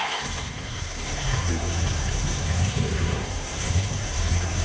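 Carbureted car engine, with a freshly replaced needle and seat in its Holley carburettor, starting up and then running at a steady idle.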